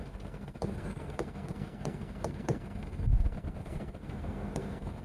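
Chalk tapping and scratching on a blackboard as writing begins: a handful of sharp ticks, with a dull low thump about three seconds in.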